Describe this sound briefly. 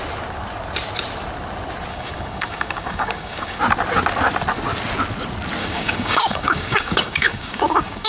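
Alaskan Malamute puppy playing with a ball toy: a run of short, sharp sounds.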